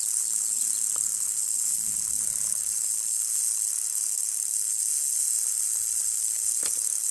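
South American rattlesnake (cascavel) rattling its tail in a continuous high buzz, the defensive warning of a stressed snake. Low bumps from camera handling, and a sharp click about six and a half seconds in.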